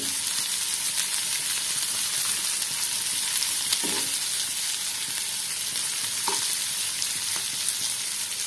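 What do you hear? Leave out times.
Chopped shallots, chillies and garlic sizzling in hot oil in a non-stick wok as they are sautéed, stirred with a spatula that clicks and scrapes now and then. The sizzle starts suddenly as the vegetables go in and slowly dies down.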